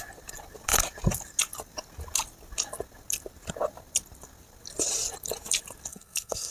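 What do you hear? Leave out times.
A person eating pork close to the microphone: chewing and mouth noises made of an irregular run of short smacks and clicks.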